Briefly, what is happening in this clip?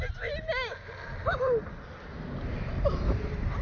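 Two young riders screaming on a slingshot (reverse-bungee) ride in flight.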